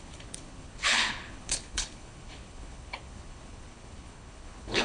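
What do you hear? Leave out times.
Plastic clothespins on a hanging clip drying rack clicking and knocking as microfiber cloths are pegged on, with cloth rustling.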